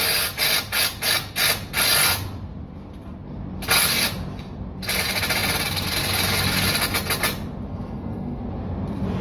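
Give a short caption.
Cordless power drill run in bursts on window framing overhead.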